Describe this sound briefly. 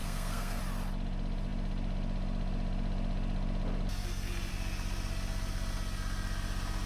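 John Deere 755 compact tractor's three-cylinder diesel engine running steadily.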